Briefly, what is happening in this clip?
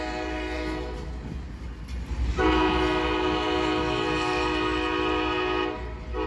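Norfolk Southern freight locomotive's multi-chime air horn blowing two long blasts, a short one.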